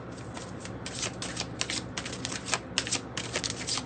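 A deck of Kryon oracle cards being shuffled by hand, the cards slipping against one another in a quick, irregular run of soft clicks.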